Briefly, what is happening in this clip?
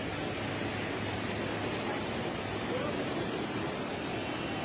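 Fast-flowing floodwater rushing, a steady noise with two abrupt breaks.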